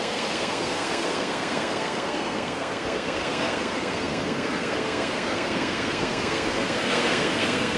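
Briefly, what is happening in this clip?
Heavy ocean surf from hurricane swell breaking over a rocky shore, a continuous rush of churning water.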